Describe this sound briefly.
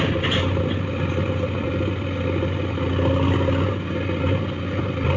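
JCB 3DX backhoe loader's diesel engine running steadily under load while the rear backhoe digs, with a few sharp knocks along the way.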